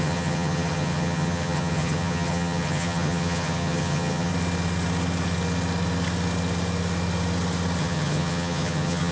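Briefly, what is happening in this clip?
Ditch Witch SK600 compact tool carrier's engine running steadily while driving a flail mower head through tall grass.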